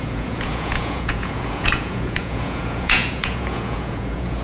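Scattered sharp metallic clicks and clinks of a socket and torque wrench on flange bolt nuts during the first one-third torque pass. The sharpest click comes about three seconds in.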